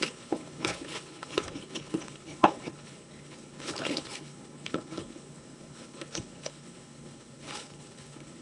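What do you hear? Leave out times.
Hatchet chopping and scraping the bark off the edge of a wooden board.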